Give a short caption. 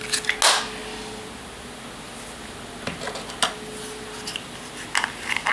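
Sharp clicks and cracks of plastic eyeshadow compacts as a metal pick pries and breaks the pressed powder out of them.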